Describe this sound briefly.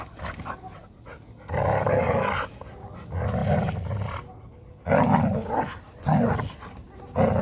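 A Hungarian Vizsla and a yellow Labrador Retriever growling in play as they wrestle and tug over a ball.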